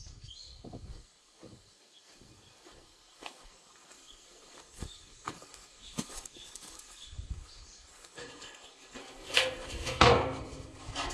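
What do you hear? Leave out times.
Steel scaffolding pipes and frames clanking as they are handled.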